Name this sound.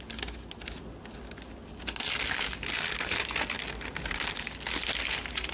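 packaging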